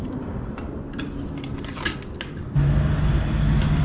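Metallic clinks and rattles as a flexible stainless-steel exhaust pipe is fitted to a diesel heater's steel mounting plate and its clamp worked with a screwdriver. About two-thirds of the way through, a steady low machine hum starts up and stays.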